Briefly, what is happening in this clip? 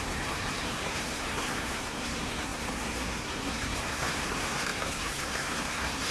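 Shallow stream running over a gravel bed, a steady rush of water.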